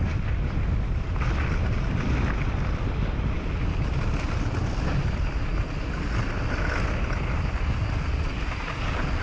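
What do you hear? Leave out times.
Wind buffeting the microphone of a camera on a mountain bike moving fast downhill, with the knobby tyres rolling over the dirt trail and a few knocks from bumps along the way.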